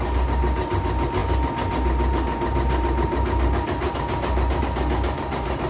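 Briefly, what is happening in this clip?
CNY portable computerized embroidery machine stitching on a test run.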